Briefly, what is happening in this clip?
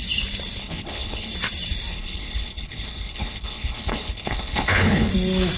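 Crickets chirping steadily. A sheet-metal door is unlatched and pulled open.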